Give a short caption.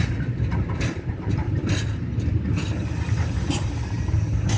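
Freight train rumbling along or shunting: a steady low rumble with many irregular sharp clicks and knocks.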